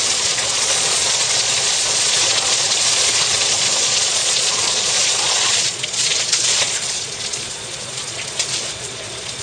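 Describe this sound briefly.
Water from a hose spraying and spattering onto an Asian elephant's trunk, a steady hissing spatter.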